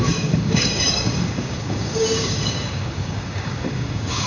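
Train rolling through the station with a steady low rumble, its wheels squealing high-pitched in four short bursts.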